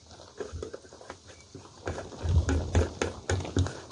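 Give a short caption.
Footsteps on dry leaves and twigs.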